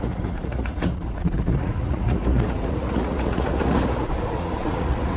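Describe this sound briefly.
Toei Shinjuku Line subway train running through a tunnel: a steady, loud rumble of wheels on the rails.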